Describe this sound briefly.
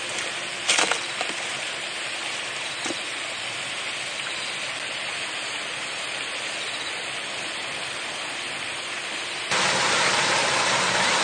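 Steady outdoor ambient hiss with no clear single source.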